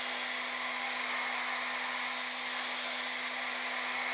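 Okuma GENOS M560-V vertical machining center milling hardened S7 tool steel (56 Rc) on a light finishing pass: the spindle holds a steady hum over an even, loud hiss that does not change.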